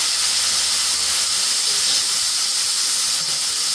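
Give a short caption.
Ladle of chicken broth hitting a hot skillet of sautéing onions and peppers, sizzling and steaming with a steady hiss as the liquid cooks away.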